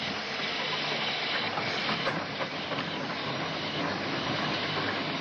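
Steam traction engine running, with a steady hiss of steam.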